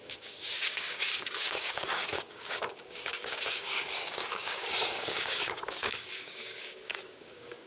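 Paper sheets of an exam booklet being handled and turned over, a dense rustling and crackling from about half a second in to about six seconds in, with a sharp crackle near the end of it.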